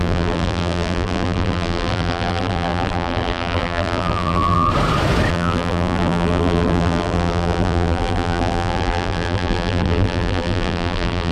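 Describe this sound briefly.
Go-kart engine running hard at racing speed, its pitch rising and falling as the kart accelerates and slows through the corners, under a heavy steady rushing noise of wind and track.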